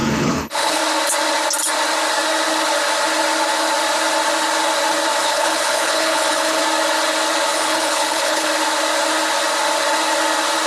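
A steady, even hiss with a faint hum, starting abruptly under half a second in, with two light clicks about one and a half seconds in.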